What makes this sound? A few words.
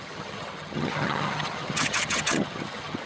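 camera shutter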